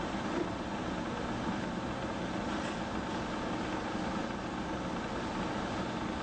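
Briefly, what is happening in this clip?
Toshiba BTD-13 horizontal boring mill spindle running with a steady whine.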